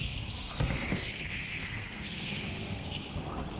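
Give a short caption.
Go-kart running at speed on an indoor track, its tyres squealing several times as it slides through corners.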